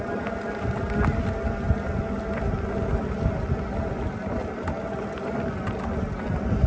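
Fat-tyre electric bike climbing a steep gravel hill: the motor hums steadily under load over tyre noise on the gravel, with low wind buffeting on the microphone that swells about a second in and again near the end.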